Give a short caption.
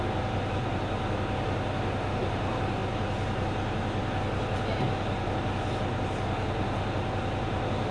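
Mizushima Rinkai Railway MRT300 diesel railcar's engine running at a steady, unchanging pitch, a low hum with a clear mid-pitched tone over it.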